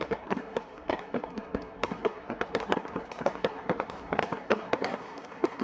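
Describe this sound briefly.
Many fireworks and firecrackers going off at once: a dense, continuous stream of bangs and crackles.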